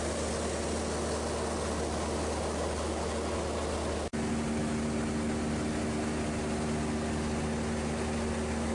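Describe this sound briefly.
Maule MX-7's piston engine and propeller running steadily in cruise flight, heard inside the cockpit as a constant drone.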